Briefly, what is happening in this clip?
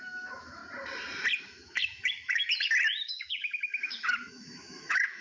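Songbirds chirping and singing, several overlapping, in fast trills and sharp repeated calls broken by short pauses.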